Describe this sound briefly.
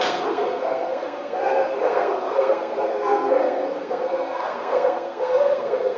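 Shelter kennel din: dogs barking and yipping over one another without a break, echoing in the kennel room.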